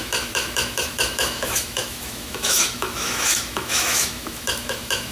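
Oil paint being mixed on palette paper: a quick run of short scraping strokes, about four a second, with a few longer drawn scrapes near the middle.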